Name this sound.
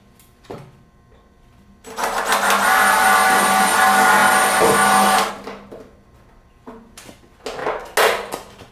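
cordless drill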